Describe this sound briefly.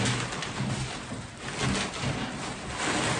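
Clear plastic wrapping rustling and crinkling as it is pulled off a metal trolley shelf panel, in irregular bursts.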